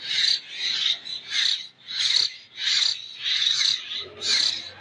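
Nestling hill mynas giving harsh, raspy begging calls, repeated about twice a second: hungry chicks still dependent on hand-feeding, gaping for food.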